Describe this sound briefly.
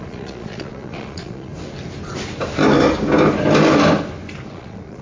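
Crispy Chickenjoy fried chicken being torn apart by hand.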